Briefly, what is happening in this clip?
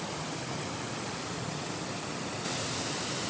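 A large waterfall's steady rush of falling water.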